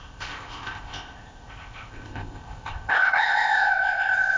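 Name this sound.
rooster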